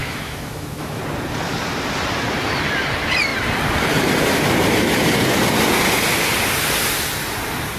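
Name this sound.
ocean waves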